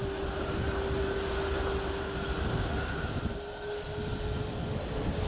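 Four jet engines of an Airbus A340-600 running on the runway for takeoff: a steady whine over a low rumble, the whine rising slightly in pitch near the end as the engines spool up.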